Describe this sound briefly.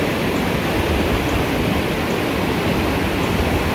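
Small river rapids rushing steadily, with white water churning over a shallow riffle.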